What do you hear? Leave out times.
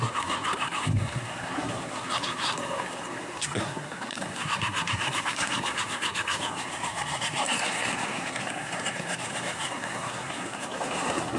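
A river running high and muddy after heavy rain: a steady wash of flowing floodwater, with a few sharp clicks along the way.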